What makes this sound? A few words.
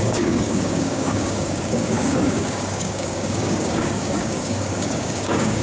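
factory machinery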